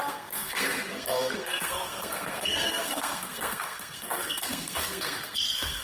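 Table tennis balls clicking off bats and tables from the surrounding matches, with several short high pings, over voices echoing in the hall.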